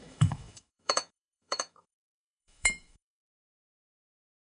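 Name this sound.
electric kettle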